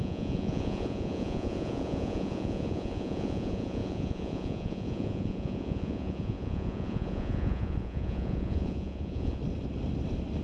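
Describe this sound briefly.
Steady rush of a vehicle travelling on the road, with wind buffeting the microphone; faint steady high tones run underneath.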